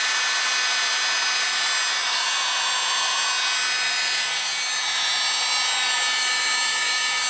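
Electric heat gun running steadily, its fan blowing a loud, even hiss with thin steady whining tones, shrinking heat-shrink crimp connectors on wiring to seal them watertight.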